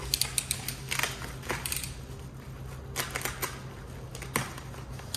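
Bubble wrap and plastic tape crinkling and snapping as they are cut with a box cutter and pulled away, in irregular clusters of short clicks, over a low steady hum.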